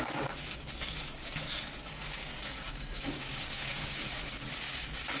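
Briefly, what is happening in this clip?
Rustling and scraping of plastic-insulated electrical wires being pulled out of a coil and handled over cardboard and plastic sheeting.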